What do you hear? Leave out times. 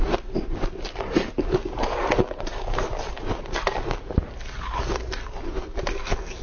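Refrozen shaved ice being bitten and chewed: a dense, continuous crunching and crackling of crisp ice, with repeated bites.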